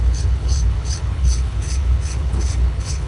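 Small metal collar being screwed by hand into the threaded hole of a lathe boring and facing head casting: a faint, even scratching of the threads, about three strokes a second.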